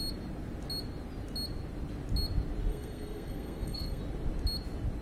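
Canon imageRUNNER 2520 copier's touch-panel key beep: seven short, high beeps, roughly one every three-quarters of a second with a longer pause in the middle. Each beep is one press of the right-arrow key as the settings menu steps forward.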